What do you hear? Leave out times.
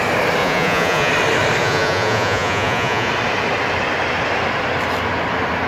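Steady road traffic noise.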